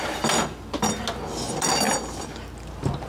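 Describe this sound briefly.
Metal clinks and knocks as a 3D printer's base, with its metal bed plate and frame rails, is lifted out of its foam packing and handled.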